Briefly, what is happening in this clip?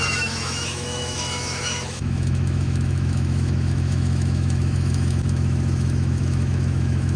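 Engine-driven rig welder running steadily.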